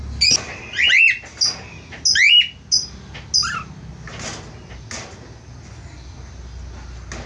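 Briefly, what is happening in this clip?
A pair of cockatiels calling in a cage: short, sharply rising chirps and squawks in quick clusters.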